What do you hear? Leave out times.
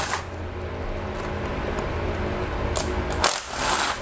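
Metal hand tools and engine parts clinking and rattling in about four short bursts over a steady hum, as the timing chain guide is worked loose.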